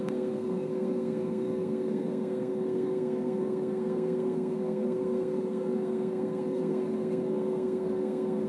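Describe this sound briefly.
Airliner's turbofan engine running steadily at low thrust while taxiing, heard from inside the cabin: an even rumble with two steady humming tones and no change in pitch.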